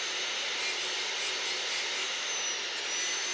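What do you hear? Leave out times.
Milwaukee angle grinder running under load, grinding down a Peterbilt engine-mount bushing to a smaller diameter.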